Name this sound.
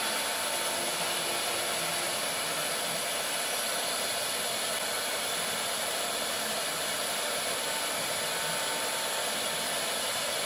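CNC router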